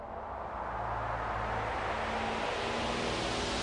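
A rushing noise that swells and brightens steadily over a steady low hum.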